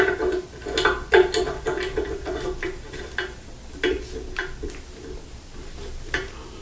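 Light, uneven metal clicks, roughly two a second, as the table lock handle of a Porter-Cable floor drill press is threaded by hand into the table.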